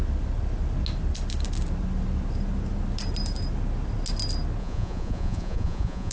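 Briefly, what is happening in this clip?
Sparse, high-pitched metallic clinks and tinkles with a short ring, coming in a few small clusters over a low, steady rumble.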